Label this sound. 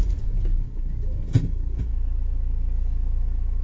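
car engine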